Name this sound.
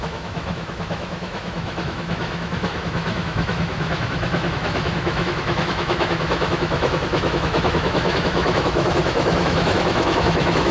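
train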